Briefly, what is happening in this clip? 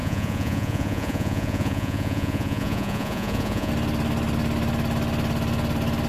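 Engine of a wooden motorboat running steadily with a fast, even pulse.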